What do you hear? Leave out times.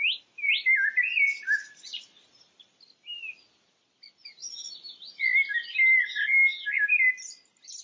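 Songbirds singing in separate short phrases, some warbled and one a quick run of about half a dozen downward-sweeping notes, with gaps between.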